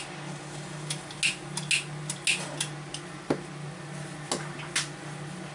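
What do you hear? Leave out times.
Smoke matches being struck and handled over a tray.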